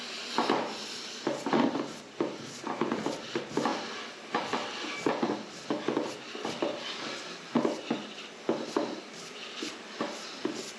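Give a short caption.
A gloved hand rolling boilies back and forth across the ribbed plastic base of a boilie rolling table.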